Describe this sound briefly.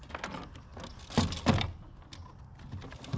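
Clunks and rattles of fishing gear being handled against a kayak hull.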